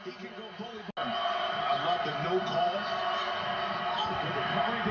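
Basketball game broadcast sound: a ball dribbled on the hardwood court, with a few sharp bounces near the end. A steady hum and muffled background voices run underneath, with a momentary dropout about a second in.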